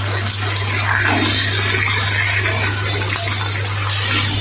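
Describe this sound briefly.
Marinated chicken pieces sizzling steadily as they fry in a pan.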